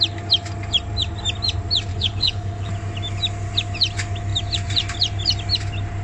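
A tray of newly hatched Black Mottled Brahma chicks peeping constantly in an incubator, many short high peeps a second overlapping, over the incubator's steady hum.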